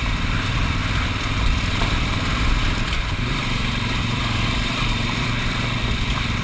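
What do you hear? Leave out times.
Large adventure motorcycle's engine running under way on a loose gravel trail, its revs rising and falling several times, over a steady hiss of wind and tyres on stones, heard from on the bike.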